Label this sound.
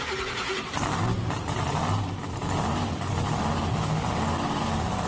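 truck engine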